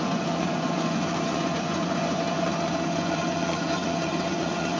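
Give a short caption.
Toro Dingo compact utility loader's engine running steadily at constant speed under load, while the rotating drum of its Harley power rake churns through loose driveway gravel.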